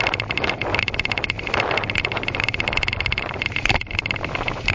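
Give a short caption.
Riding a bicycle on an asphalt path.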